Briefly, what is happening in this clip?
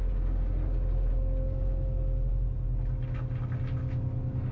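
Cat 390F excavator's C18 diesel engine and hydraulics working under load, heard inside the cab, with a steady hydraulic whine over the engine.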